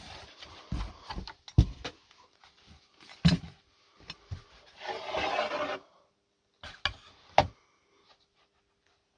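Handling noise from a fiberglass prop blaster and its holster: scattered knocks and short rubs, then a longer rubbing scrape of about a second as the blaster slides out of the holster, followed by two sharp knocks.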